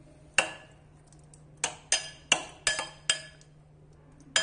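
A spoon clinks against the side of a glass mixing bowl while stirring a thick chicken marinade: about eight sharp clinks, each ringing briefly, most of them bunched in the middle.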